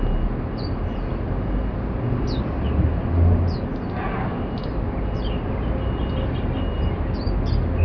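White-eyes giving short, high chirps scattered throughout, over a steady hum of city background noise. A low rumble swells briefly about halfway through and more loudly near the end.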